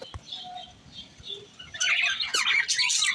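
A flock of aviary budgerigars chirping and chattering. The calls are faint and scattered at first, then grow into dense, louder chatter about halfway through.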